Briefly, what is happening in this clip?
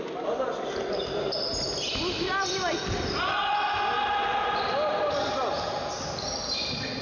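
A futsal ball being kicked and bouncing on a hard sports-hall floor, with sneakers squeaking and players' shouts, all echoing in the hall.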